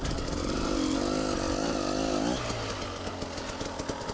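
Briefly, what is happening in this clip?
KTM EXC 300 two-stroke single-cylinder enduro engine being ridden.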